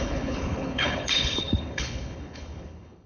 Soundscapes > Urban
A Glass Dropped Outdoors
Snippet from a field recording in Barcelona. Not perfect, but it makes for a funky loop I think.
bouncing, street, dropped, barcelona, shattered, broken, floor, dropping, breaking, fall, falling, glass, urban, shattering